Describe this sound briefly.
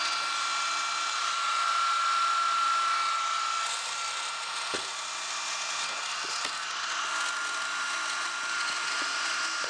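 Sharp VC-M530 VHS video recorder fast-forwarding a cassette.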